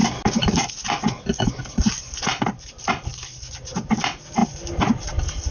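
Bare hands kneading and squeezing minced beef and pork, bound with egg and breadcrumbs, in a glass bowl: a run of irregular short squishes and slaps.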